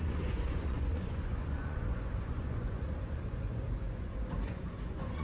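Steady low rumble of outdoor street noise, like road traffic, with a few faint high chirps and light clicks.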